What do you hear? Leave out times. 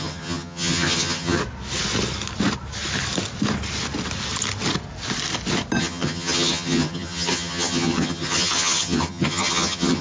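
Hands squishing and kneading slime.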